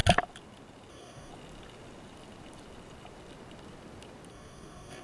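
Speargun fired underwater: one sharp, loud crack with a quick second hit and a brief metallic ring. Then the steady hiss of the sea with a few faint clicks.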